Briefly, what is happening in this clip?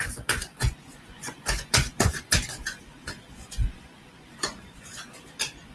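A tarot deck being shuffled by hand.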